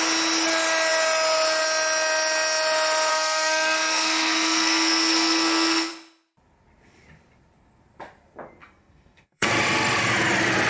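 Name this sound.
router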